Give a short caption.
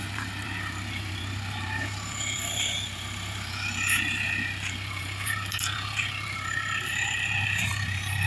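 Backhoe loader's diesel engine running with a steady low drone.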